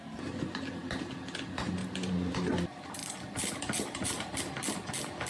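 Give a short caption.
Workshop hand-work sounds: scattered clicks and taps.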